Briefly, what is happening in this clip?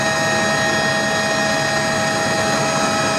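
Helicopter cabin noise heard from inside: a steady, high turbine whine of several constant tones over the rush of the rotor and engine. The mix shifts slightly a few times.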